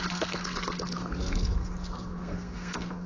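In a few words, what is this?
trolling motor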